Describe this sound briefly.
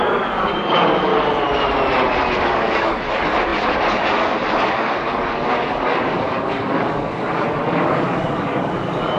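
USAF Lockheed Martin F-35A jets, each with a single Pratt & Whitney F135 turbofan, flying past overhead and coming round to land. The result is loud, continuous jet noise with a swirling, phasing quality as they pass.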